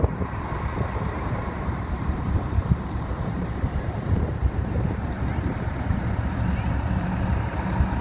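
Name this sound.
bus engine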